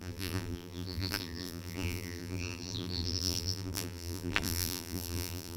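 Burning ballet flats crackling, with scattered sharp pops over a steady low rumble. Birds chirp in the background about one to three and a half seconds in.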